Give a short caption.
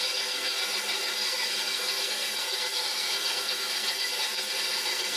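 A DeWalt cordless drill runs steadily, its bit cutting a motor-mount bolt hole through the metal frame plate of a mini bike, which is wet with lubricant. It makes a continuous even whine with a grinding edge.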